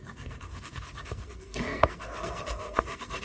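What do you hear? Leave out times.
Soft pastel rubbed quickly back and forth on paper: a fast, even scratching.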